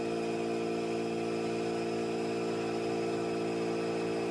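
Log-rounding machine running with a steady hum at a constant pitch.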